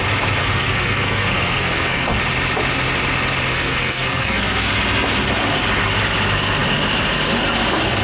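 Small dump truck's diesel engine idling, then working harder about halfway through as the truck drives up the steel loading ramps onto a flatbed carrier. Two short sharp knocks come a little before that.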